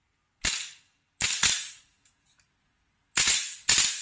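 VFC HK416 airsoft rifle firing: a single shot about half a second in, then two quick shots about a second later, then rapid bursts of several shots each near the end.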